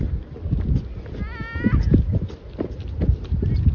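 Irregular thudding steps on a trail, with a short, high-pitched rising call about one and a half seconds in.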